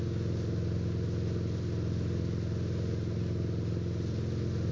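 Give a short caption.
Wakesurf tow boat's engine running at a steady cruising speed, a constant drone, with the rush of the churning wake water underneath.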